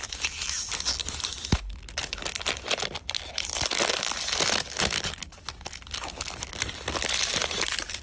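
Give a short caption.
Clear plastic shrink-wrap being torn and pulled off a cardboard box by hand, crinkling and crackling throughout.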